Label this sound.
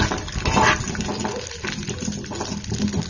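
frying pan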